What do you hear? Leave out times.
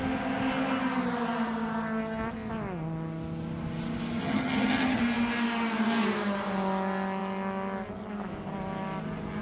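Racing cars going past one after another at full throttle, about seven passes in all. Each engine note swells and swoops down in pitch as the car goes by, and several engines are heard at once, revving and shifting.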